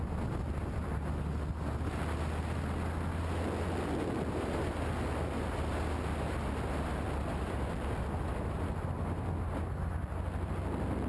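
Motorcycle engine running steadily while riding, mixed with wind noise on the microphone.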